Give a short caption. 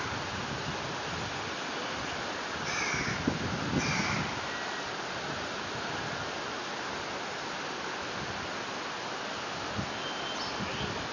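Steady rushing noise of heavy rain and floodwater, with crows cawing a few times.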